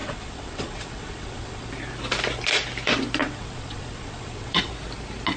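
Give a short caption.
Sharp clicks and crackles from a thin clear plastic water bottle being handled and its screw cap twisted off.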